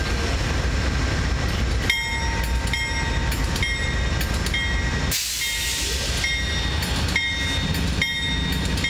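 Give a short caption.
Amtrak GE P42DC diesel locomotive standing at the platform with its engine running steadily.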